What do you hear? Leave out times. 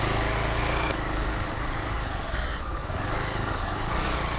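Motorcycle engine running steadily while the bike is ridden along a narrow lane.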